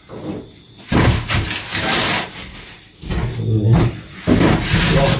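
Flattened cardboard packing cartons being pulled out and dropped onto a wooden workbench: one sharp thump about a second in, then cardboard rustling and scraping.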